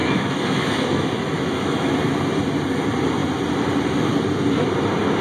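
Car wash blower dryers running, a steady loud rush of air over the car, heard from inside the car.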